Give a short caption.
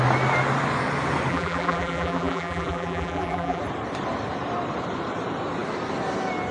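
City street traffic passing an intersection: a steady wash of cars driving by.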